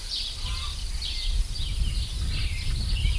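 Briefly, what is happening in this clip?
A dog barking in quick runs of three or four short barks, four runs in all.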